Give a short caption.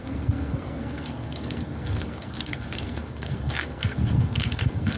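Crinkling and tearing of a small plastic seasoning packet from a cup-noodle pack, heard as a string of irregular crackles and clicks as it is worked open by hand.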